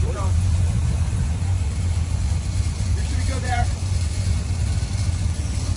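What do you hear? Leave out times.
A red C2 Corvette Sting Ray restomod's V8 runs with a steady, deep, low rumble as the car creeps past at walking pace. Bits of voices sound over it.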